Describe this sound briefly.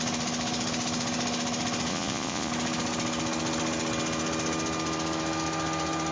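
25 HP Petter-type diesel engine running steadily under load, driving a flour mill (atta chakki) by flat belt; the engine note holds even, with the mill turning alongside it.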